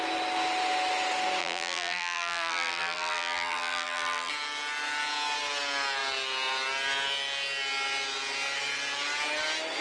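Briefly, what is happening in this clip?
Bernardo combination jointer-thicknesser switched on.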